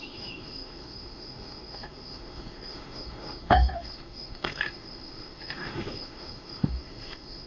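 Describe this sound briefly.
Insects trilling steadily in the grass, a continuous fast-pulsing high chirp, with scattered light clicks and knocks.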